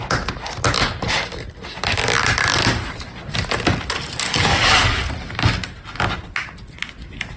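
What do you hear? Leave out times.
Front bezel of a Lenovo Legion 7 laptop screen being pried off the display with a thin pry tool: irregular sharp clicks and snaps.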